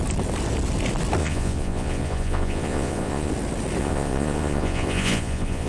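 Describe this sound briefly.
Heavy wind buffeting on a bicycle-mounted Cycliq Fly6 camera's microphone as the bike rolls along the road.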